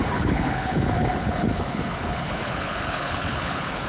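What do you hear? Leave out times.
Road traffic passing along a city street.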